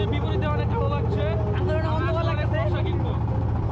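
Men talking in Bengali over the steady low drone of a boat engine.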